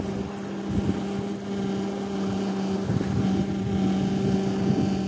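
A steady low hum with fainter higher overtones, holding one pitch and growing slightly louder toward the end.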